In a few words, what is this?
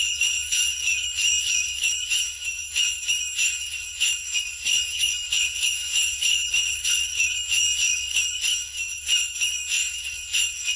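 sleigh bells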